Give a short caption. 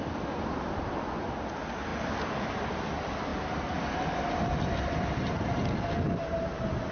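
Tram passing close by: a steady rumble of wheels on rails and running gear.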